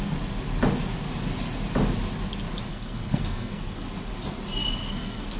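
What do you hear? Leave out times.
Steady low rumble of street background noise.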